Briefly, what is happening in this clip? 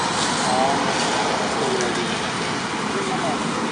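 Outdoor background ambience.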